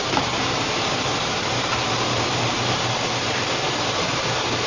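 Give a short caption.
Steady rushing noise with a low hum underneath.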